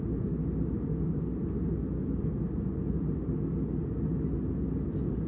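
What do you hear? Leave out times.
Steady cabin drone of an airliner in flight: engine and airflow noise as a deep, even rumble that does not change.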